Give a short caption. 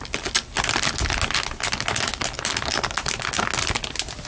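Plastic crinkling and rustling as hands rummage among packaged items.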